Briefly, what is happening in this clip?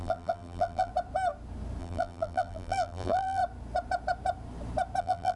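Rubber chicken toy squawking as it is squeezed.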